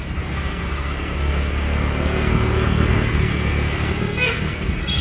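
Low, steady rumble of a motor vehicle's engine running close by, growing a little louder through the middle, with a couple of short high tones near the end.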